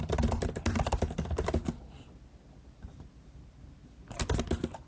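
Typing on a computer keyboard: a quick run of keystrokes for about two seconds, then a pause, then a short cluster of key presses near the end.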